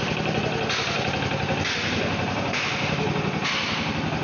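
Engine running steadily at idle, with a rhythmic swishing hiss repeating about once a second over it.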